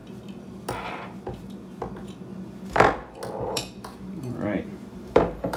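Metal LED light pods and their mounting brackets being handled and set down on a countertop: a few clunks and clinks, the loudest about two and a half seconds in, with rustling and scraping between.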